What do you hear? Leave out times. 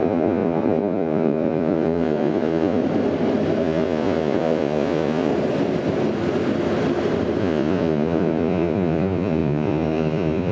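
Passenger train rumbling along the track, heard from inside the carriage.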